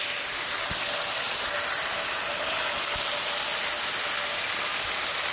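Water jet driving a home-built Pelton turbine wheel at high speed: a steady rush of spraying and splashing water off the spinning buckets, with a faint steady hum underneath.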